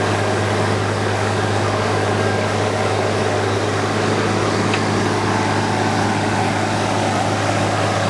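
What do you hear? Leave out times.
Truck-mounted water-well drilling rig running steadily as it drills, a constant low engine drone that does not change.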